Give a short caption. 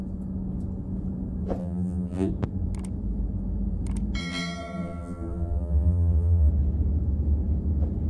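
Car engine hum and road rumble heard inside the cabin of a Mitsubishi Xpander while driving.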